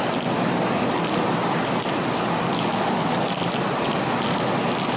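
Monofilament fishing line handled between fingers as the tag end is wrapped through the loop of a Duncan loop knot: scattered faint ticks and rustles over a steady background hiss.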